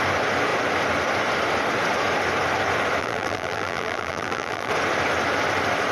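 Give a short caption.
Heavy downpour: loud, steady rain pouring onto flooded ground and a corrugated metal roof.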